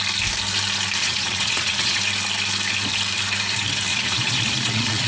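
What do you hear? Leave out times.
Cream dory fillets sizzling and crackling in hot oil in a frying pan.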